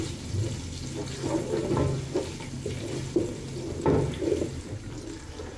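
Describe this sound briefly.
Tomato paste and onions frying in oil in a metal pot, a steady sizzle, with a wooden spatula stirring, scraping and now and then knocking against the pot.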